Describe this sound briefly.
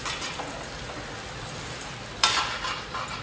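A spatula stirring onions and capsicum in sauce in a frying pan, the mixture sizzling steadily, with a few sharp scrapes and knocks against the pan.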